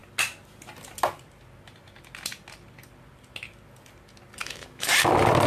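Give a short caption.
A few scattered clicks.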